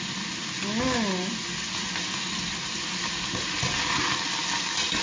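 Ground beef with carrots sizzling in a stainless steel pot, nearly cooked, as a spatula stirs it. In the second half the spatula knocks and scrapes against the pot with several sharp clicks.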